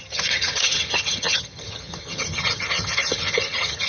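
Sandpaper rubbed by hand along a stabilized-wood knife handle: quick scratchy back-and-forth sanding strokes, with a short lull near the middle.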